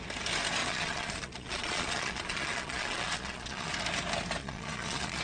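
Paper fast-food wrappers and bags rustling and crinkling as the food is unwrapped and handled, a dense irregular crackle.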